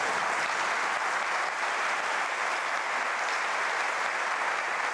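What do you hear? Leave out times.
Audience applauding steadily in a theatre after a sung duet.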